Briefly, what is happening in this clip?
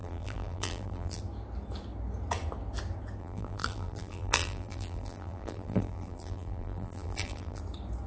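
Close-miked chewing of hand-fed mouthfuls of fish, with wet lip smacks and irregular sharp mouth clicks over a low, steady hum.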